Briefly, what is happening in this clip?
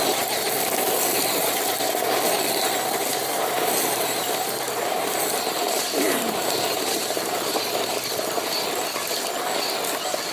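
Ansmann Mad Rat brushless electric RC buggy driving hard on loose gravel: the motor's high whine rises and falls with the throttle over the crunch and spray of stones from its tyres.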